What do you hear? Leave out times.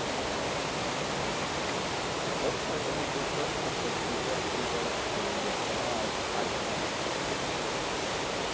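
Steady rush of turbulent water churning through a mass of floating plastic bottles and balls.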